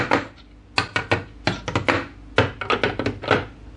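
Large plastic building blocks clacking and clicking as they are handled and pressed together: an irregular run of sharp, hard clicks, several in quick clusters.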